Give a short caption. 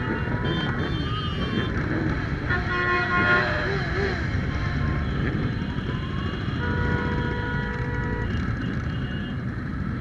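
Many motorcycle engines rumbling at low speed in a slow-moving column, with horns tooting several times.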